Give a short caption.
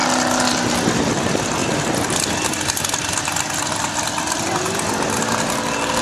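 Formula Offroad buggy's engine at high revs climbing a steep sand hill.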